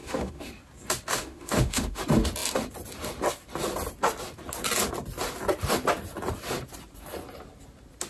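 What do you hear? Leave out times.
Drawer back panel being worked by hand into the grooves of the drawer's side panels: scattered light knocks and scrapes of board on board.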